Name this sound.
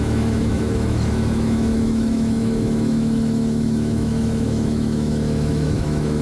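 engine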